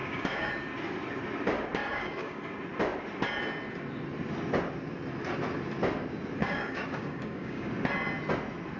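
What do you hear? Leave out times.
Metalworking shop din: a steady clattering noise with frequent irregular metal clanks and knocks, a few of them ringing briefly, as steel scissor blanks are forged and handled.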